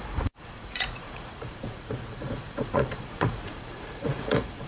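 Scattered light clicks and knocks of hands working a rubber intake boot onto an engine's throttle body and hose-clamp pliers working a clamp, with the sharpest click near the end.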